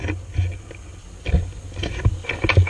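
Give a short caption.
Footsteps crunching through dry leaf litter, with gear rustling and knocking against the camera and a low rumble of handling noise; irregular clicks and knocks throughout.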